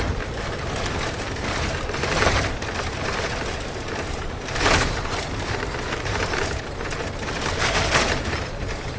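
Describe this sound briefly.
A car driving, with steady road noise and repeated thumps and knocks.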